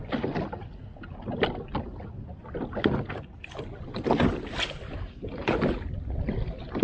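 Water slapping against a boat's hull in irregular splashes, over a steady low rumble of wind on the microphone.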